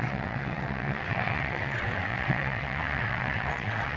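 Steady outdoor background noise with a ragged low rumble of wind on the microphone and no distinct event standing out.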